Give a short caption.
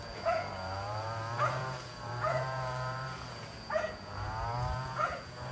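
An animal calling.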